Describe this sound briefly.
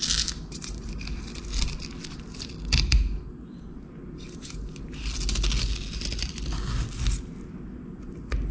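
A filleting knife working through a graphic tuskfish on a plastic cutting board: a long run of short, irregular scraping, crunching and tearing strokes as the blade cuts through the scaly skin and flesh and along the bones.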